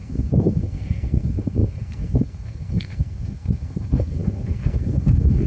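Footsteps scuffing and crunching over rough lava rock, uneven steps with small knocks of stone.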